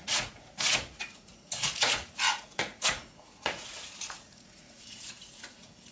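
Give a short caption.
Chef's knife chopping cabbage into squares on a plastic cutting board.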